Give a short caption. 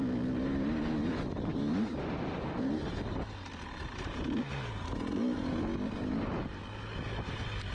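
Husqvarna dirt bike engine revving up and falling back again and again as the rider works the throttle along a tight trail, with several hard surges in pitch.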